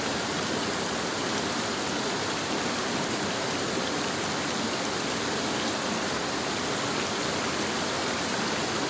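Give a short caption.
Creek water rushing steadily over rocks, an even rush with no letup.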